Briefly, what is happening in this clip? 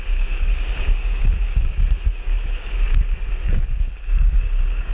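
Strong wind buffeting on the microphone, a heavy low rumble, over the continuous rolling and scraping of a drift trike's hard plastic rear wheels sliding on asphalt during a fast downhill run.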